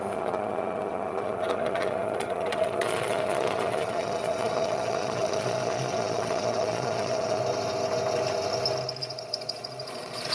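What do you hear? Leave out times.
Bench pillar drill running, its motor giving a steady hum as the bit is fed through a steel bracket to drill a locating hole.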